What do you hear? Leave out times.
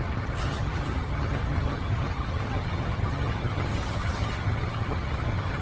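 Crane truck's diesel engine running steadily, a loud constant low drone, with a few sharp knocks and clanks scattered through it.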